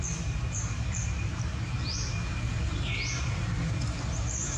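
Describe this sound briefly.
Birds chirping in short, high notes, several in a row at times, over a steady low rumble of outdoor background noise.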